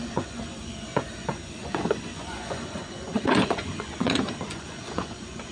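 Hands working on the drive belt and pulleys behind a dump truck engine's plastic cooling fan: scattered knocks and clicks, then two louder scraping clunks around four and nearly four and a half seconds in.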